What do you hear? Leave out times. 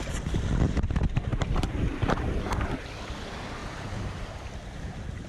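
Wind buffeting the microphone over small waves washing in the shallows.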